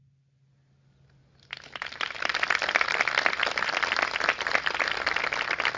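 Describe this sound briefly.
The last note of a cello and piano piece fades away.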